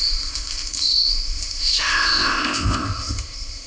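Night insects chirping: a steady high trill with a few short, louder chirps, and a soft rustle about halfway through.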